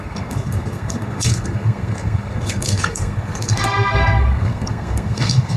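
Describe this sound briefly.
Clear glitter slime being kneaded and squeezed by hand.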